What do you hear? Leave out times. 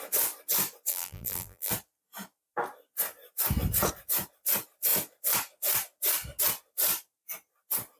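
Chef's knife slicing white cabbage into thin shreds on a bamboo cutting board.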